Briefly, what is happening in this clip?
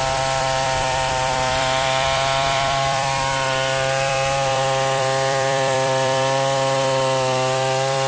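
Tecomec 070 two-stroke chainsaw running steadily under load while ripping lengthwise along a mahogany log in a freehand milling cut. Its engine pitch sags and recovers slightly a few times as the chain bites.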